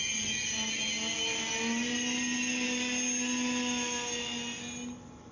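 Intercity Notte passenger coaches rolling slowly past, their steel wheels squealing on the track: a loud, sustained shrill squeal of several high tones over a lower steady hum. It fades out about five seconds in.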